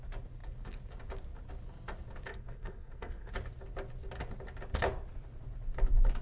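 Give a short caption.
A screwdriver driving a screw into a PC case's steel drive cage: a run of small, uneven clicks.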